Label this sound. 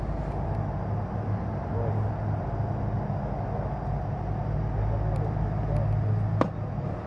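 motor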